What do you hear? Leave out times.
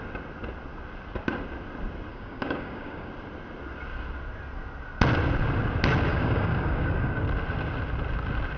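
Aerial firework shells bursting.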